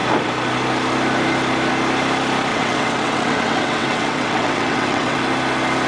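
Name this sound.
ATV engine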